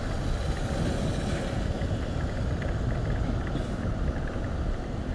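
Motorcycle riding along a city road: a steady low rumble of engine, tyres and passing traffic, with no separate events.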